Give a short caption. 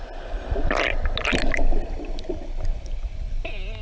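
Sea water splashing and sloshing around a GoPro action camera held at the surface.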